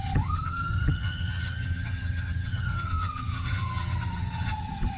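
An emergency siren wailing, heard from inside a car's cabin: one slow cycle that rises in pitch over about two seconds and falls back over the next three, over the car's engine hum. Three sharp knocks cut in, two within the first second and one near the end.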